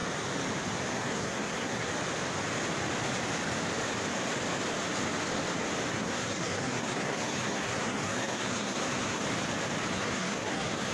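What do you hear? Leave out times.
A rocky mountain river running fast over boulders in white-water rapids: a steady, unbroken rush of water.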